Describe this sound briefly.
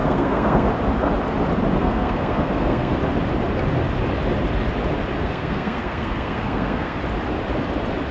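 Thunder.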